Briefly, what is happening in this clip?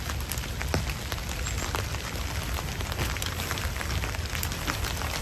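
Steady rain falling on the woods and a small wood campfire crackling.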